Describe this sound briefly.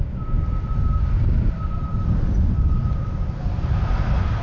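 Wind buffeting a bike-mounted action camera's microphone over city traffic while riding a fixed-gear bike, a steady low rumble throughout.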